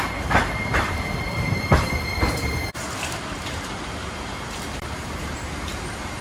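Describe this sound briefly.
Hiroshima Electric Railway 5100-series Green Mover Max low-floor tram pulling slowly into the platform.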